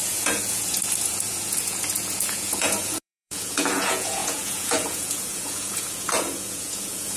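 Battered cauliflower frying in hot oil with a steady sizzle, while a metal slotted spoon scoops the pieces out, clinking sharply a handful of times against the pan and plate. The sound cuts out briefly about two and a half seconds in.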